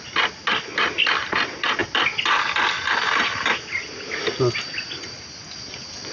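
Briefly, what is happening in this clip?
Insects keep up a steady high drone.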